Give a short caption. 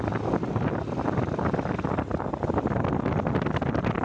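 Wind rushing over the microphone of a moving motorcycle, with the bike's running noise underneath, steady throughout.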